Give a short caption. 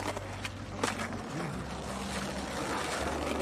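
Skateboard sounds: wheels rolling with several sharp board cracks from pops and landings, four louder ones spread through.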